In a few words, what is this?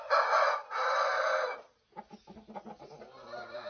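rooster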